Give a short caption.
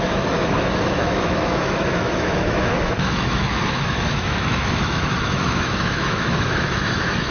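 Steady engine noise from heavy military vehicles.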